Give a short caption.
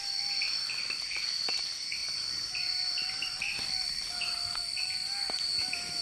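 Night jungle insects: crickets chirping in a quick repeating pattern over a steady high-pitched insect drone.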